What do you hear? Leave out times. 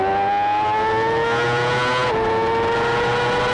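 Racing motorcycle engine at race pace, heard from on board the bike, its pitch rising and falling with the throttle.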